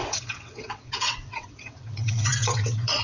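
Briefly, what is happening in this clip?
Metal utensil scraping and clinking against a stainless steel pot as food is dug out.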